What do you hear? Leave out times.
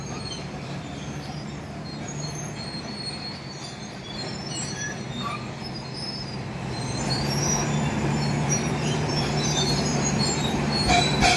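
BEML D155A bulldozer working, its Cummins KT1150 six-cylinder diesel engine running steadily under load, with the metallic squeal and clatter of its steel tracks.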